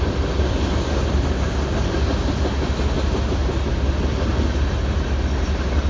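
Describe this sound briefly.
Mixed freight cars of a train rolling past at a steady speed: a continuous rumble of steel wheels on the rails that holds even throughout.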